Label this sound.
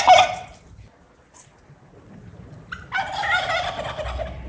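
turkey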